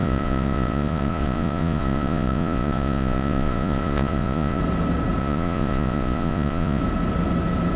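Bell 206B III helicopter in powered flight, heard inside the cockpit: the steady noise of its Allison 250 turboshaft engine, main transmission and rotor, with constant whine tones running through it. A faint click about three and a half seconds in.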